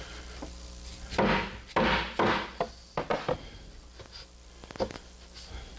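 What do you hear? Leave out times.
Orange dead blow hammer knocking a cross piece into place in a plywood cabinet box.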